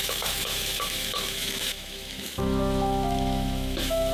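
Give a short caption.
Sliced bell peppers and shredded carrot sizzling as they hit hot oil in a metal wok, with a spatula clicking and scraping against the pan as the vegetables are pushed in and stirred. The sizzling comes in two spells.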